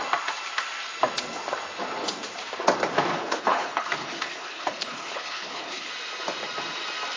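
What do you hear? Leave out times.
Soundscape made from sampled London field recordings, looped and processed: irregular clicks and clattering over a hiss with faint held tones.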